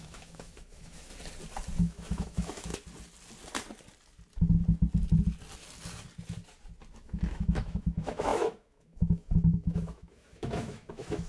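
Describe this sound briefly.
Hands handling an aluminium card briefcase on a tabletop: irregular knocks, thumps and rubbing.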